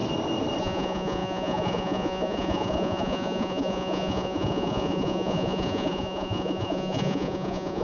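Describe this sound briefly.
Copenhagen Metro train running at a station platform.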